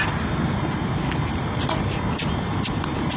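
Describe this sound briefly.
Tennis balls struck by rackets in a rally on a hard court.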